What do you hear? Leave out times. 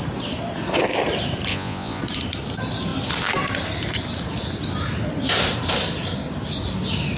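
Crayfish being eaten by hand: short hissing slurps and sucks at the shells and sauce.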